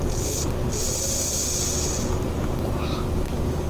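A hissing draw on a vape, air pulled through its mouthpiece: a short pull, a brief break, then a longer pull of just over a second.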